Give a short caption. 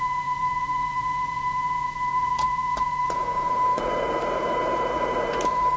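A steady 1 kHz test tone, received and demodulated by an FM CB radio on the test bench and played through its speaker.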